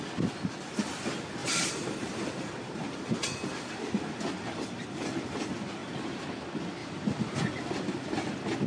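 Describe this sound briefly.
Coal train wagons rolling past: a steady rumble broken by many short, high-pitched wheel squeals.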